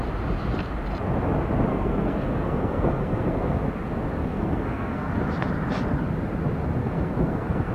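Twin-engine Airbus A320-family airliner climbing out after takeoff, its jet engines at takeoff thrust making a steady, deep rumble. The sound cuts off abruptly near the end.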